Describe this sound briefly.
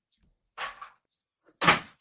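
Kitten moving inside a cardboard box, its paws and body knocking and scraping against the cardboard: a few faint ticks.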